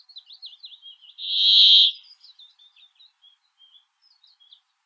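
Male brambling singing: one loud, drawn-out wheezy buzz about a second in, lasting under a second. Quick, softer, high chirping notes run before it and trail on after it.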